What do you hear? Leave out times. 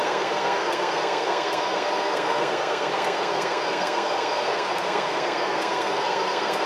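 CC 203 diesel-electric locomotive standing still with its engine idling and cooling blowers running: a loud, steady rushing hum with a faint high whine.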